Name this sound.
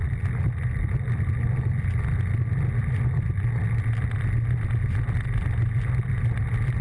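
wind noise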